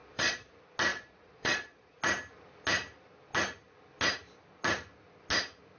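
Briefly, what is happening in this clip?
Hand hammer forging a red-hot steel knife blank on an anvil.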